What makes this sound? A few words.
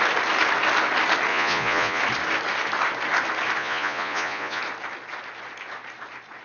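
audience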